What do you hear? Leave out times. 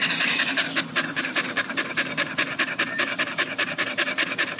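Beagle panting fast and steadily through an open mouth, a rapid even rhythm of short breaths.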